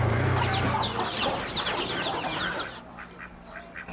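High, quick, falling chirps of small birds or chicks, about a dozen in a row over two seconds. They play over the low steady hum of a small motorbike engine, which fades out about a second in.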